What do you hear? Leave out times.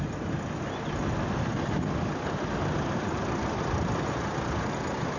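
Cabin noise of a moving car: engine and tyre rumble on the road.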